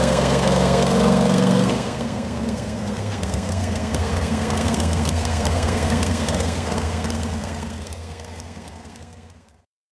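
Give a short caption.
Modified 4x4 pulling truck's engine running loudly and steadily.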